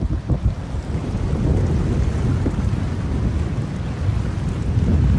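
Heavy rain pouring down over a flooded street, a dense steady hiss with a deep rumble underneath.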